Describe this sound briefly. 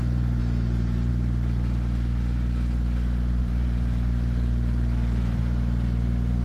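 Compact 25 hp diesel tractor engine running steadily under load as it drags a rear box blade through loose dirt.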